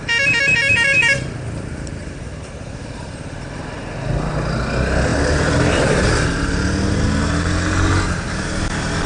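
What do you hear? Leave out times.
Motorcycle engine and wind noise from a ride, growing quieter over the first part as the bike slows for speed breakers.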